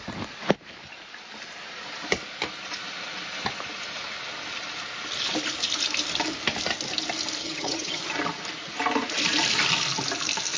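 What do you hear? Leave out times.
A few sharp knocks and clatters.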